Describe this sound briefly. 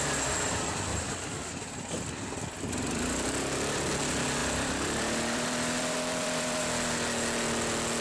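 Off-road buggy's engine running hard under throttle as it is driven over rough grass. The revs rise and fall.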